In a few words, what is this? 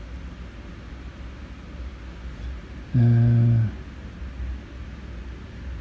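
room tone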